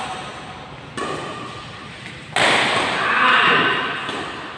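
Badminton racket hitting a shuttlecock during a doubles rally, each hit echoing around the hall. There is a lighter hit about a second in and a much harder, louder one about two and a half seconds in.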